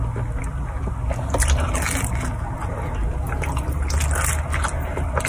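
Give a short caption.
Close-up chewing and biting into the crisp crust of a Papa John's pepperoni pizza slice, with several sharp crunches.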